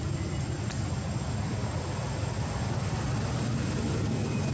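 Steady low outdoor rumble with a faint, thin high-pitched whine held throughout, and a single sharp click about a second in.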